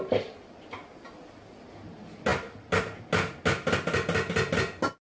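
Stainless-steel kitchen utensils knocking together, a steel pot and spoon: a few light clinks, then a run of about ten sharp metallic taps with a short ring, coming quicker, that stop abruptly.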